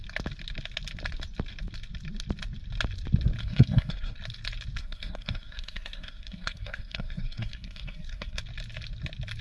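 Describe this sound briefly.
Underwater sound: a steady crackle of many sharp clicks over a low rumble of moving water.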